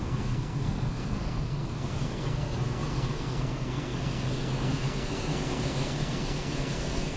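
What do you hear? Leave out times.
Steady road noise heard inside a moving car's cabin: a low engine hum under a constant rush of tyre and wind noise.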